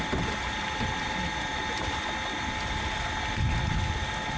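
Motor-driven water pump running steadily: a constant mechanical drone with a steady whine, while it discharges a jet of water into the pond. A few low thuds about three-quarters of the way in.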